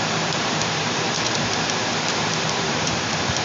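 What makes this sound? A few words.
ticks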